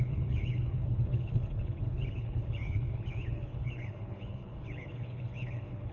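A bird calling in a steady series of short chirps, roughly one or two a second, over a steady low rumble.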